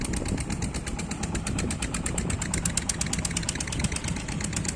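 Engine running steadily with a fast, even ticking beat.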